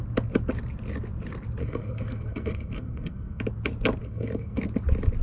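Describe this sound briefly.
Screws being hand-tightened to draw a clamshell vent cover down onto a cabin side: many small irregular clicks and scrapes.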